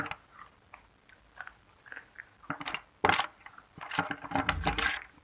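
Plastic spoon scooping hard ice cubes in an aluminium foil tray. There is a sharp clink about three seconds in, then about a second of ice rattling and scraping against the spoon and foil. A few faint crunches come right at the start.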